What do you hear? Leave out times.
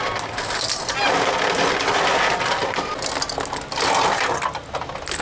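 Quail eggs being washed by hand in a metal basin of water: the shells clicking and rattling against each other amid sloshing water, in irregular bursts.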